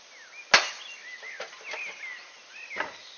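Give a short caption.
Irregular sharp knocks of hand tools striking wood, about ten of them.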